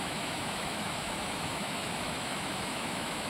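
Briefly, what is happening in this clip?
Steady rushing of water pouring down a river cascade.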